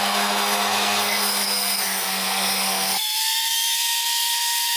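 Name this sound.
bench grinder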